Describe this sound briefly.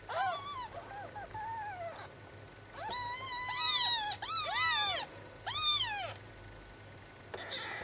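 Four-day-old Bengal kittens mewing: thin, high cries that rise and fall in pitch, coming in several clusters.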